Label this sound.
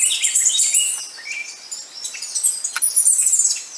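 bird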